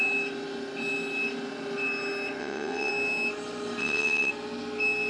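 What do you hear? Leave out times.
TYM T754 tractor's diesel engine running.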